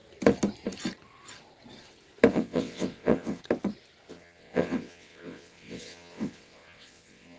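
Fingers scooping and pressing leftover curry-soaked rice against a plate, in short clusters of quick taps and scrapes.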